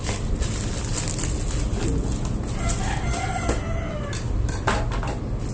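A rooster crowing in the background: one call lasting about a second and a half, starting about two and a half seconds in. Around it, plastic wrapping and a cardboard box crinkle and tap as they are handled.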